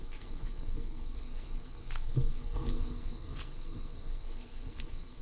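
Insects in the woods keep up a steady high-pitched drone. Low bumps and rustles from handling the camera run underneath it, with a sharper knock about two seconds in.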